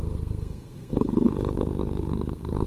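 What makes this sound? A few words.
cat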